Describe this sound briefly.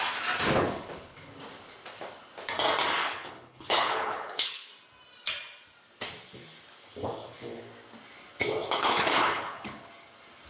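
Kitchen handling noise.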